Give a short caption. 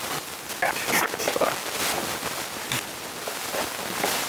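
Irregular light clicks and taps of a screwdriver and small screws against the metal case of a Bitmain power supply as its screws are driven back in.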